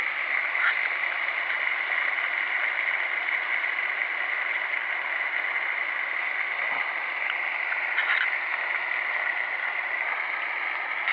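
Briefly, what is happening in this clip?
Steady splashing and rushing of a pond fountain aerator's spray.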